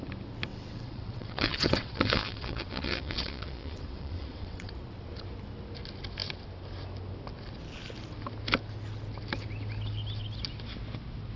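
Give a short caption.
A calico cat eating a rabbit: irregular crunching, tearing and clicking as it chews the carcass.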